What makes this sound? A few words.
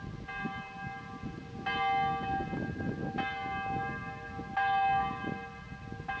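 church bell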